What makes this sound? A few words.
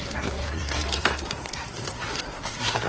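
footsteps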